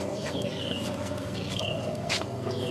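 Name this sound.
bird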